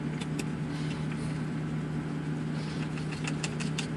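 Small clicks and ticks of a hex driver and small screws being handled on an RC buggy chassis, a few of them bunched together about three to four seconds in, over a steady low hum.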